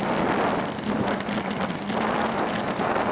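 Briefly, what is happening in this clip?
Wind buffeting a small handheld camera's microphone as it moves, a rough rushing noise that swells in irregular gusts.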